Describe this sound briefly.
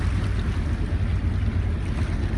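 A passenger ferry's engine runs steadily underway as a low rumble.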